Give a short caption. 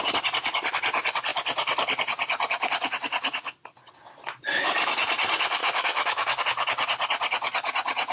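A goldenrod hand-drill spindle spun between the palms, grinding in the notched socket of a western red cedar hearth board with a fast, even rhythm of rubbing strokes.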